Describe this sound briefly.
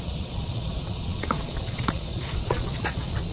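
Tennis balls being struck with rackets and bouncing on a hard court.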